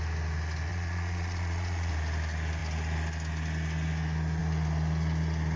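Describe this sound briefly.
Yanmar EF454T tractor's diesel engine running steadily as it pulls a disc ridging plough through the soil, growing louder as it comes closer.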